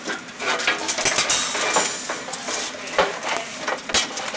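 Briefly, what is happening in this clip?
Chimney inspection camera head and its push cable knocking and scraping against the flue liner as it is lowered down the flue, with irregular sharp clicks over a steady rustling hiss.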